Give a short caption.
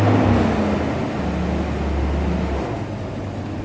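Six-cylinder engine of a 1943 Ford M8 Greyhound armoured car running as the vehicle moves off.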